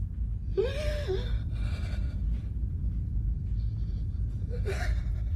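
A man gasping and whimpering in acute distress, with a strained cry about a second in and another short one near the end, over a steady low rumble.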